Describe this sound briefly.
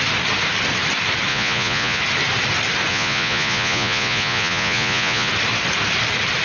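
Textile mill machinery running: a steady, unbroken mechanical din that is dense and even throughout.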